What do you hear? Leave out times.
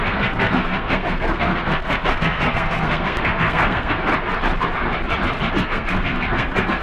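Triple-headed steam locomotives working hard up a grade: a dense, steady train sound.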